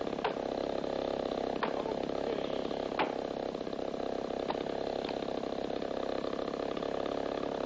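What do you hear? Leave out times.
Two-stroke chainsaw cutting into a large tree trunk.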